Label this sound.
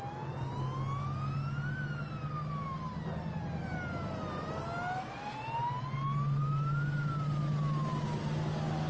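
siren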